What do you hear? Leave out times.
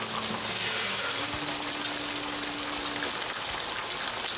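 Tomato sauce simmering in a pot around pieces of chicken.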